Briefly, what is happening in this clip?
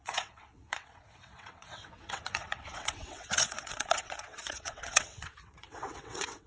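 Cardboard box and a folded plastic toy drone being handled as the drone is packed away: scattered light clicks, taps and scrapes at irregular intervals.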